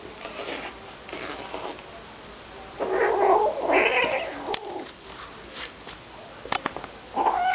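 Kittens play-fighting: a kitten yowls war cries, twice at length, about two and a half seconds in and again near the end, with scattered sharp clicks between the cries.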